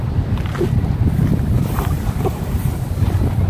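Wind buffeting the microphone, a steady low rumble, with a few faint clicks.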